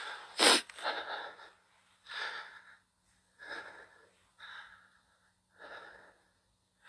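A person breathing hard close to a phone's microphone while walking, one heavy breath about every second, the second breath the loudest.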